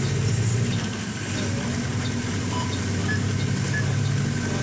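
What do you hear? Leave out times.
Mercedes-Benz OM-924 LA four-cylinder inline diesel engine of an OF-1721 BlueTec 5 bus running steadily.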